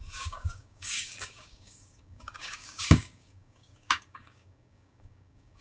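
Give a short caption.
Rustling and irregular thumps of plush stuffed toys being handled and moved about close to the microphone, with a few sharp knocks.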